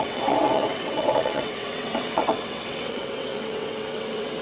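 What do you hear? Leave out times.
Roborock S7 MaxV Ultra robot vacuum's motors running with a steady whir as it drives onto its base station.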